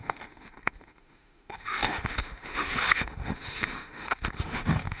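Scratchy rustling and irregular knocks as something rubs and bumps against the camera's microphone. It starts suddenly about two seconds in, after a quieter stretch with a few single clicks.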